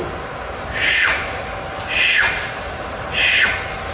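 Thumb pressed and swept through fine sand on a glass light table, three soft swishes about a second apart as flower petals are drawn.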